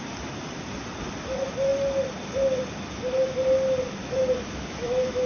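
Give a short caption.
A dove cooing.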